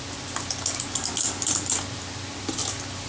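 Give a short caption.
Small metal clicks and scrapes of screws being worked out of the front plate of a Kodak Retina IIIS camera with a small screwdriver.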